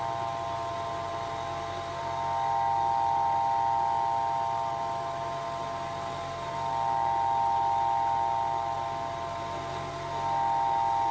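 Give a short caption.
CNC milling machine's end mill side-milling the edge of a cast iron square.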